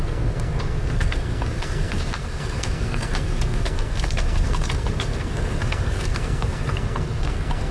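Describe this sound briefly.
Low rumble of a slow-moving car heard from inside the cabin, with the clip-clop of a ridden horse's hooves walking alongside.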